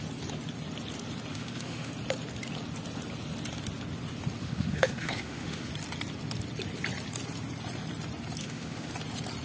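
Small clicks, rustles and drips of water as a fish is worked out of a nylon gill net by hand, over a steady low hum.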